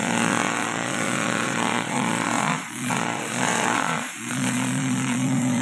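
Homemade wooden grass chopper driven by a 125-watt electric motor, running with a steady hum while grass stalks are fed into it and chopped. The sound dips and breaks up a few times, at about the start, two and a half seconds in and four seconds in, as the stalks go through the cutter.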